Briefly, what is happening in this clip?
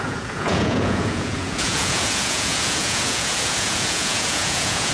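Water pouring through a large water wheel as it turns: a steady rushing, which becomes deeper and louder.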